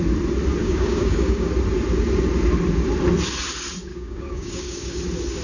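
Fred Gurley, an 1894 Baldwin steam locomotive, venting steam from its cylinder cocks in two loud hisses, the first a little past halfway and brief, the second lasting to the end, after a steady low rumble.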